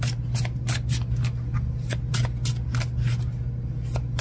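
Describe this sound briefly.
A deck of oracle cards being shuffled by hand: a dense, irregular run of soft card clicks and slaps.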